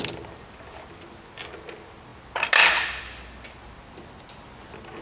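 A single sharp metal-on-metal clank with a short ring about two and a half seconds in, from taking the turned shaft out of the lathe chuck; otherwise a few faint handling clicks.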